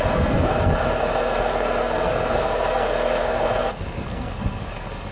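Fire pump engine running steadily while a fire hose sprays water. About three and a half seconds in, the engine tone stops and a quieter steady hiss remains.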